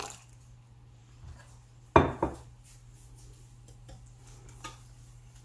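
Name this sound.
whisk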